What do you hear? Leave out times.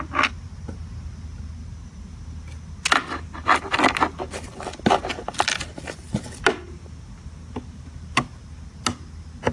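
Screwdriver undoing the screws of a scooter's battery terminals: scattered sharp metal clicks and ticks.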